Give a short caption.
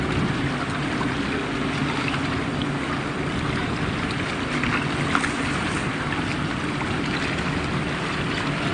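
Several Air Tractor AT-802 Fire Boss single-engine turboprop air tankers flying low over the water: a steady distant drone with a low hum.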